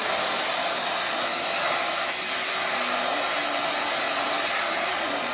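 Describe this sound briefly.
Gas brazing torch flame hissing steadily while it heats the bridge joint between a steel bicycle frame's stays.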